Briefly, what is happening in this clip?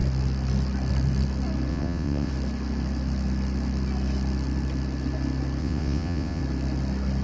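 Outboard motor of a motor launch running steadily at cruising speed, with a constant engine note.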